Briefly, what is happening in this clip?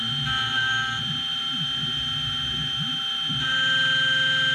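Small CNC mill cutting aluminum with an end mill: the spindle runs with a steady high whine, and a higher cutting tone comes and goes several times as the tool moves into and out of the cut. The axis stepper motors sing in low tones that glide up and down in pitch as the axes speed up and slow down.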